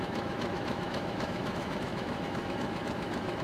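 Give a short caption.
Class 50 diesel-electric locomotive's English Electric 16CSVT engine idling steadily at a standstill, with a steady high whine running over the engine's rumble.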